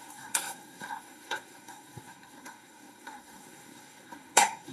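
Wooden spatula stirring sliced onions as they sauté in oil in a non-stick pan, scraping and tapping against the pan with scattered clicks. The sharpest tap comes near the end.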